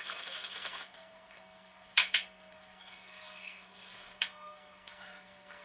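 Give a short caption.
Metal hand tools and wood knocking and clattering as they are picked up and put down on a wooden worktop, with scraping and rubbing against a fabric moving blanket.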